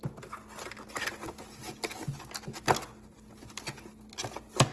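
A launch tube being worked loose from a tight cardboard box insert: cardboard rubbing and scraping, with several knocks. The loudest knocks come about three seconds in and just before the end.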